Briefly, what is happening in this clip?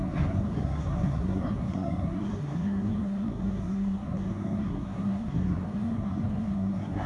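Diesel engines of demolition excavators running steadily.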